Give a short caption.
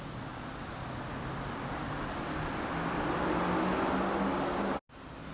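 Street traffic: cars driving past on a city road.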